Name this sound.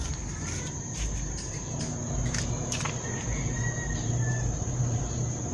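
rooster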